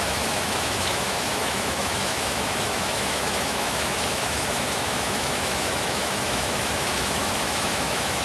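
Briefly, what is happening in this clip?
A small waterfall pouring over a ledge into a foamy pool, a steady low rush of water.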